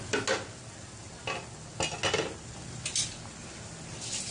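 Several sharp clinks and knocks of kitchenware against a pan. The loudest pair comes about half a second in, with more at about two and three seconds. Underneath, the chicken tinola broth bubbles at the boil in the uncovered pan, its hiss growing near the end.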